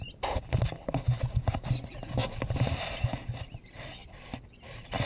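Scraping, rustling and irregular knocks of a handheld wide-angle camera being moved about, starting about half a second in.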